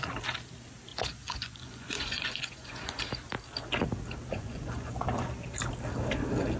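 Someone eating gimbap: faint chewing with small clicks and rustles, and one sharper click about a second in.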